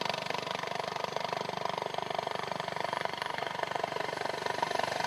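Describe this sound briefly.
Dauphin helicopter lifting off: fast rotor-blade chop under a steady turbine whine.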